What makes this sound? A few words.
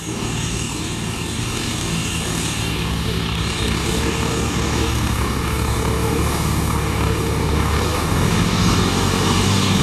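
tractor engine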